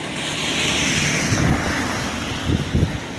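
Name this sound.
train horn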